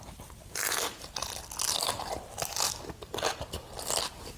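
A person chewing crunchy food close to the microphone: a loud crunching bite about a second in, then irregular crunches as the chewing goes on.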